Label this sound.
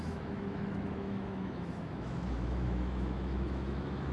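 traffic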